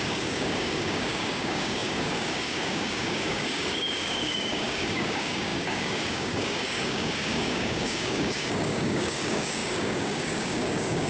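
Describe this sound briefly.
New York City Subway train of R160 cars running past the platform: a loud, steady rumble of steel wheels on the rails.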